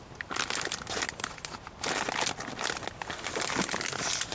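Plastic-and-foil food pouch of a self-heating ration pack crinkling on and off as it is handled and opened.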